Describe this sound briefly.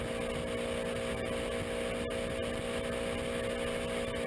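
2014 BMW M5 F10's twin-turbo V8 pulling hard at full throttle near 300 km/h, heard from inside the cabin.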